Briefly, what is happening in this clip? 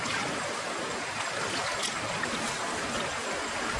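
Shallow muddy water sloshing and splashing as taro plants are pulled up and dug out by hand.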